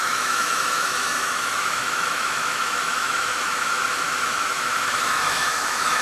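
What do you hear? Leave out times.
Hair dryer running steadily: an even rush of blown air with a constant whine from its fan motor.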